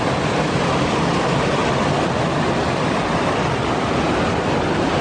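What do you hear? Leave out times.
Steady rush of a rocky mountain stream, white water pouring over and between boulders.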